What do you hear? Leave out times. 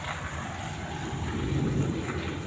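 Heavy rain pouring steadily onto a flooded courtyard, with scattered sharper drop hits.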